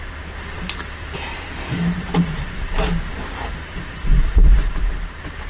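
Small scattered clicks and taps from hands working weft yarn through a tapestry loom's warp and handling a pointed weaving tool, with one louder dull thump just before the end.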